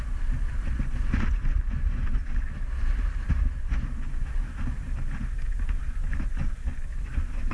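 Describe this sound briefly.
Heavy wind rumble on an action camera's microphone while riding a mountain bike down a rough dirt trail, with scattered knocks and rattles as the bike goes over bumps and rocks.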